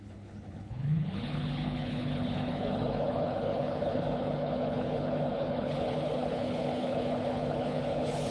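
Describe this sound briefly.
LNER Class 91 electric locomotive powering up.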